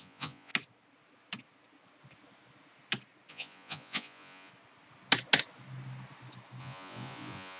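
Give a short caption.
Typing on a computer keyboard: irregular key clicks in short runs.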